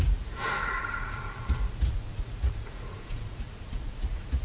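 Several soft, dull thumps and light knocks at irregular intervals, with a brief hiss-like rustle about half a second in: small handling and movement sounds of a person at a desk.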